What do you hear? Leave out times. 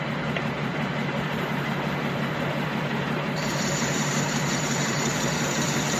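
A few light clicks and knocks.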